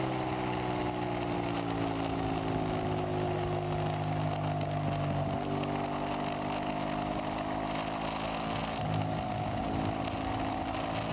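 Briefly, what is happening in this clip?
Ducati 848 Evo's L-twin engine under hard acceleration on a track, heard from the bike itself.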